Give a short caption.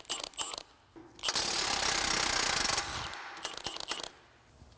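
Cordless impact wrench hammering in two bursts on a tie rod end nut.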